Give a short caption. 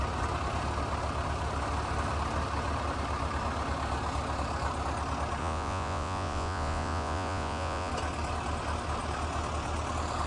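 Diesel tractor engines of a Swaraj 855 and a 5911 working hard under load, hauling a fully loaded trolley up an incline.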